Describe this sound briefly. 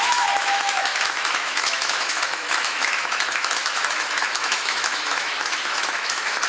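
Audience applauding steadily.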